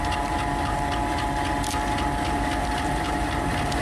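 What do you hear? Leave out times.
Diesel-hauled passenger train (Bangladesh Railway locomotive 6511) approaching and growing louder.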